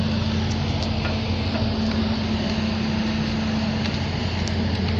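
A steady low machine hum with a few faint clicks over it.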